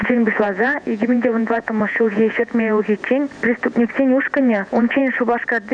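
Continuous speech throughout: a voice talking without a pause.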